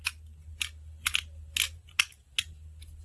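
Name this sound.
reel wrench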